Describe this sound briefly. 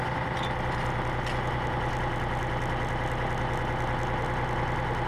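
Unimog's diesel engine running steadily at a constant speed, driving its hydraulic crane as logs are lifted on a chain. A few light knocks and clinks are scattered through.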